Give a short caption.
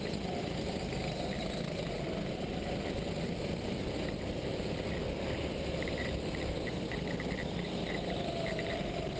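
Go-kart driving at speed, heard from a camera on the driver's helmet: a loud, steady motor noise that rises and falls slightly in pitch now and then.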